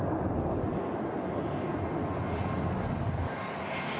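Jet engine noise from a twin-engine airliner rolling out on the runway just after touching down: a steady, loud rumble that eases slightly near the end.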